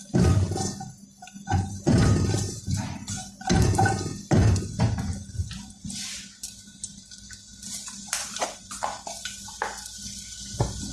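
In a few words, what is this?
frying pan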